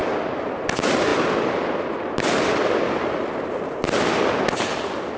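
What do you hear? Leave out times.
A 25 mm firework battery (Pyro Moravia Halloween skeleton cake) firing.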